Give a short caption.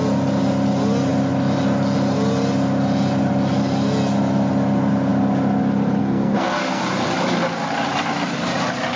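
An engine running steadily at a constant speed, with faint wavering tones above its steady hum.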